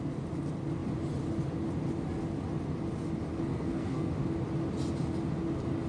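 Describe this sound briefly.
Airbus A319 cabin noise from a window seat over the wing during descent: the steady rush of the engines and airflow with a constant low hum, unchanging throughout.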